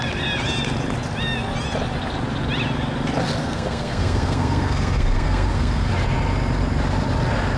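A run of short, high, repeated chirping calls from an animal over a low rumble. The chirps fade out about halfway through, and the rumble grows louder from then on.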